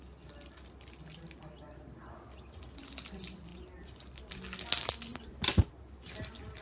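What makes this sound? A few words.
slime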